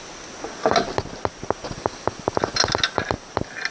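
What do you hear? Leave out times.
Socket ratchet clicking in short irregular runs as it tightens the outboard's midsection screws, with sharp metallic clicks and taps of the tool on the aluminium housing.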